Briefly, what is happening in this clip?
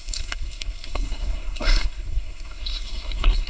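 Rope-climbing gear being worked close up: a rope ascender, pulley and carabiners clicking and knocking against each other and the climbing rope as the climber moves up, with several sharp knocks spread through. A steady low rumble runs underneath.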